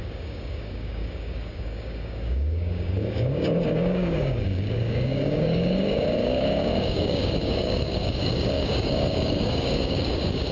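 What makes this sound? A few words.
car engine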